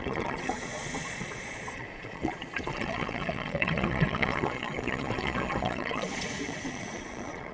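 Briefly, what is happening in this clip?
Scuba regulator breathing underwater: a short hiss on each inhale.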